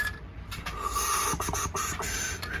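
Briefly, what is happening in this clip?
Small parts of a die-cast Matchbox toy truck being handled and fitted by hand: scattered light clicks and taps.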